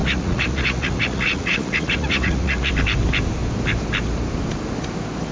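A gull giving a fast run of short, sharp calls, about five a second, that stops a little after three and a half seconds in.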